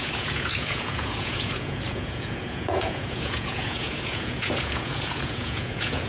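Heavy wooden spoon stirring thick, wet tamale masa in a stainless steel bowl: soft, faint squishing over a low hum, with one sharp knock about three seconds in and a couple of fainter clicks later.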